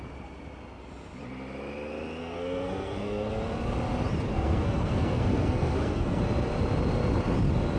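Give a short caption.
Triumph Tiger's three-cylinder engine idling steadily with the bike at a standstill.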